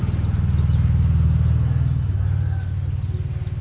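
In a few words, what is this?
engine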